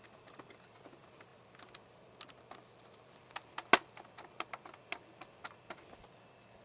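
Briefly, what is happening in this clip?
Screwdriver and hands working on a metal PC case while a rear case fan is screwed in: irregular small clicks, taps and scrapes.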